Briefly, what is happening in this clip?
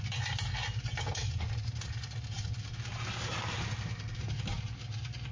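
Chrome-plated steel housing of a Toastmaster 1B9 toaster being worked loose from its base: a string of sharp metallic clicks and knocks.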